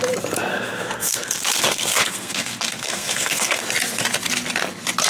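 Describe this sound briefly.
Plastic toy packaging crinkling and rustling as it is handled and torn open, with many sharp, irregular clicks of hard plastic from a toy egg capsule.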